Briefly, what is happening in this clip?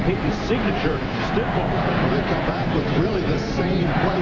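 Soundtrack of a television car commercial: a car driving fast, with engine and rushing noise, mixed with voices.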